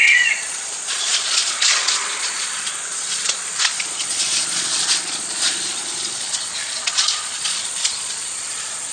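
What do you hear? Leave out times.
Steady high-pitched buzz of insects in an orchard.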